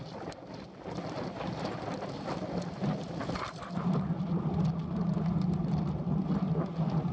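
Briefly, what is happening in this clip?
Wind rushing over the microphone of a handlebar-mounted camera on a moving bicycle: a steady rushing noise with a low rumble.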